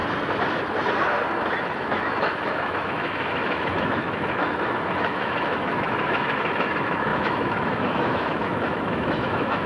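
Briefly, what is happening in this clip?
Freight train rolling along the rails with continuous wheel clatter.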